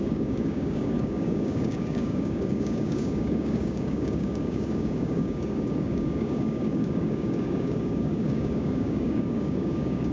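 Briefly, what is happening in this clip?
Airbus A320 cabin noise in flight: a steady, unbroken rumble of engines and rushing air, with a thin steady whine over it.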